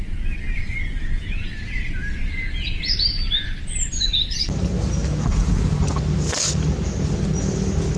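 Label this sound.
birds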